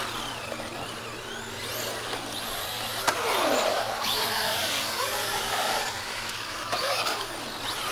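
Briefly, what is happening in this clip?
Electric RC trucks driving around a concrete bowl, their motors whining in pitch sweeps that rise and fall again and again as the throttle is worked.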